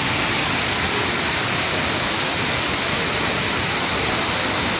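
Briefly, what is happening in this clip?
Artificial rock waterfall: a steady rush of water falling into its pool, even throughout.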